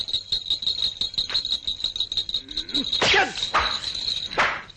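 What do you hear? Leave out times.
Small bells tied to the tips of daikon radishes jingling continuously in a high, fast flutter. The bells are the cue in a blindfolded concentration drill.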